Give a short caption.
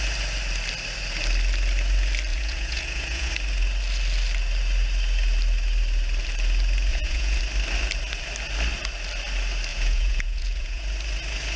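Racing go-kart engine running steadily at speed, heard from the kart's own onboard camera, with a heavy low rumble of wind on the microphone.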